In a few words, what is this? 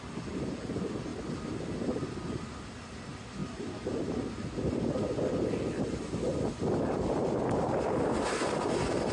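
wind noise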